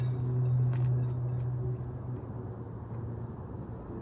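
Hot water trickling from a gooseneck kettle onto coffee grounds in a paper-filtered pour-over dripper, over a steady low hum that eases off slightly about halfway through.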